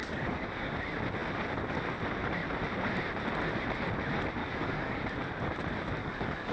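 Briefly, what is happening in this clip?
Steady rush of wind over the microphone of a camera riding on a mountain bike, mixed with the noise of tyres rolling over a dirt and sand trail.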